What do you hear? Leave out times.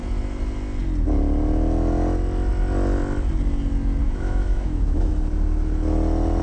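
Ducati Monster's L-twin engine through an aftermarket Termignoni exhaust, accelerating through the gears: several climbs in pitch, each breaking off at an upshift and starting again lower.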